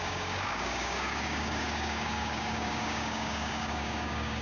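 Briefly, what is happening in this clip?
White 2-105 Field Boss tractor's six-cylinder diesel engine running steadily.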